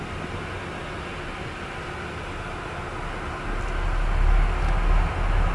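A low, rumbling drone with a faint steady hum, the kind of 'strange sound' said to bring chest-felt vibration. About four seconds in it swells much louder and deeper.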